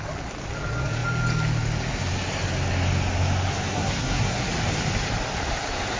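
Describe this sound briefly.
Steady hiss of rain falling on a city street.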